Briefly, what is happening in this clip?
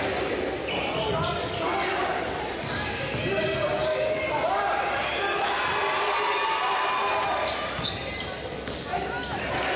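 Live sound of a basketball game in a gymnasium: a basketball bouncing on the court amid the voices of players and spectators calling out and talking.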